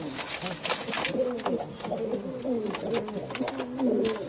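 Domestic pigeons cooing: several overlapping coos that swoop up and down in pitch, with a few light clicks among them.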